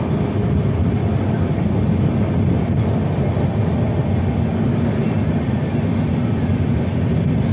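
Low, steady rumble of a train running on the tracks.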